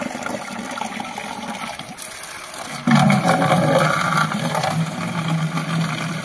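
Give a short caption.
Spring water trickling and splashing from a spout among rocks.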